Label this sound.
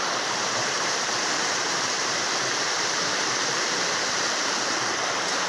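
stream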